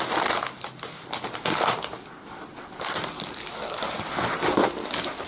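Crinkling and rustling of a plastic-covered diamond painting canvas being handled and turned over, in short scattered rustles with a quieter pause around the middle.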